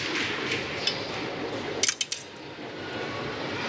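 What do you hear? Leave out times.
Metal tongs clinking against a stainless steel mixing bowl as a noodle salad is tossed and served, several sharp clinks over a steady background noise.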